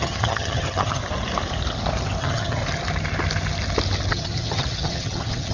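Steady low outdoor rumble with scattered faint clicks and ticks.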